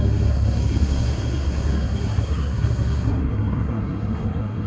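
An old transit bus's engine idling with a steady low rumble, and a faint high hiss that stops about three seconds in.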